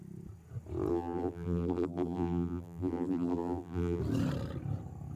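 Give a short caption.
Lions growling and roaring at each other in a squabble over a kill.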